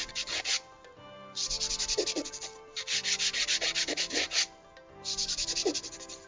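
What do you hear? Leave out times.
Hand nail file rasping quickly back and forth across a gel nail to shape it, in four spells of rapid strokes separated by short pauses.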